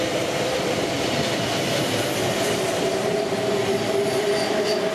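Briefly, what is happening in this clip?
BLS push-pull passenger train pulling out past the platform.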